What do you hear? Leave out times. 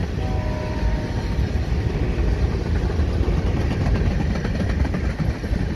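Loaded freight train's covered hopper cars rolling past close by: a steady low rumble of steel wheels on the rails, with some clatter over the joints.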